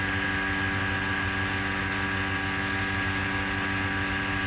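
Steady background hum holding several fixed pitches, unchanging throughout.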